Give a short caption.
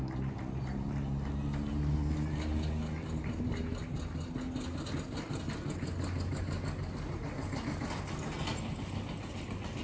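Tractor engines running as tractors drive past one after another, mixed with passing car engines. The pitch of the engines rises and falls as they pass.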